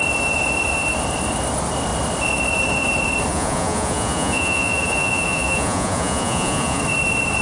Soundscapes > Urban
1st of September 2025 evening part 2. Recorded by SONY ICD-UX512 Stereo dictaphone.